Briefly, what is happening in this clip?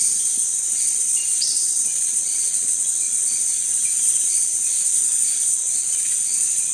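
Rainforest insects droning steadily at a high pitch, one continuous chorus.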